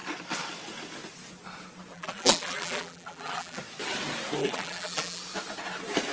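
Steady outdoor hiss of a snowy street scene, with one sharp click just under two and a half seconds in.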